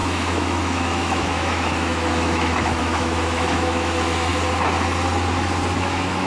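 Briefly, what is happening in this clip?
Diesel engines of a bulldozer and an excavator working, a steady low drone whose pitch wavers slowly up and down as the machines load and ease off.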